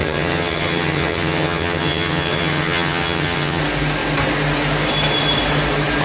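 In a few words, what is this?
electronics handling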